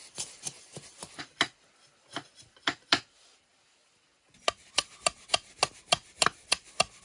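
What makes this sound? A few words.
knife chopping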